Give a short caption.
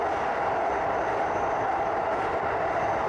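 JR East E233-5000 series electric commuter train running at speed, heard from inside the leading car: steady rolling noise of wheels on rail with scattered clicks from the track.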